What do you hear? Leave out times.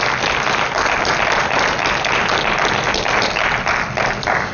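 A small congregation clapping.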